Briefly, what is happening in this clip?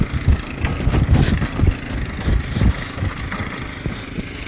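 A four-wheeler's engine runs steadily as it tows a roping dummy through arena dirt, under many irregular low thumps and bumps.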